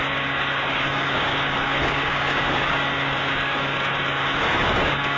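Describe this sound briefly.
Wind rushing over the microphone of a small onboard camera on a model aircraft flying in high wind: a steady noise with a constant low hum underneath.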